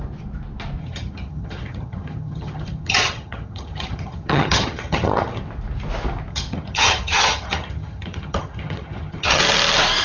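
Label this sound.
impact wrench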